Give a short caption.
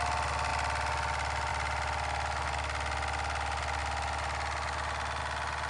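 Mamod SP5 toy steam engine running steadily under steam, a fast, even mechanical chuffing and clatter from its small cylinders and spinning flywheel.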